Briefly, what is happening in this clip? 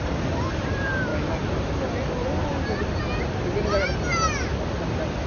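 Steady, loud roar of the Niagara River rapids rushing toward the falls, with faint voices of people nearby.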